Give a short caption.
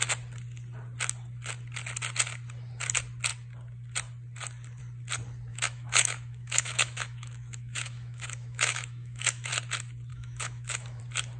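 Plastic 4x4 Rubik's-style cube being turned by hand: irregular runs of sharp clicking layer turns with short pauses between them. A steady low hum sits underneath.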